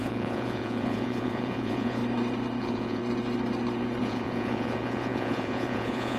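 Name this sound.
drill press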